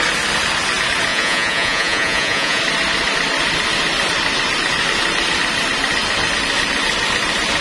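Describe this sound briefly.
Homemade band sawmill running, its blade sawing a large trembesi (rain tree) log: a steady machine drone with a high tone over a hiss.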